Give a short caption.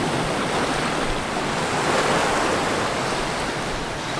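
Shallow sea water washing and lapping in small waves at the shore, a steady wash of noise.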